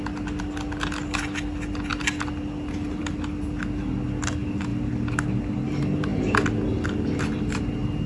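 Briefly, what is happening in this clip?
Small, irregular plastic clicks and fumbling of fingers working a four-wire stepper motor plug off and back onto a CNC shield's driver board, with a steady low hum underneath.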